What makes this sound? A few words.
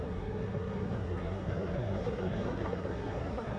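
ship engine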